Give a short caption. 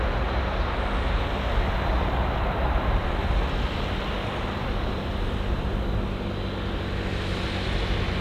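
Twin Rolls-Royce BR710 turbofan engines of a Bombardier Global 6000 jet during its landing roll-out and taxi, a steady rushing jet noise with a low rumble.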